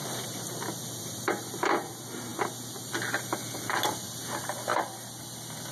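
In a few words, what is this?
transmission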